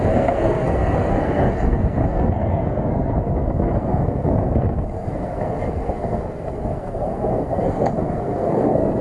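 Jeep Cherokee's engine running under load as it drives off a snowy bank and across snow, under a heavy, steady rumble of wind on the microphone.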